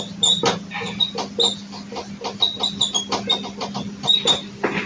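A marker writing on a whiteboard: a faint, quick string of short high squeaks and taps as the letters are written, over a low steady hum.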